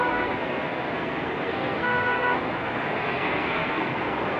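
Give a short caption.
Steady noise of an Airbus A319's jet engines at takeoff power, heard from a distance over traffic noise.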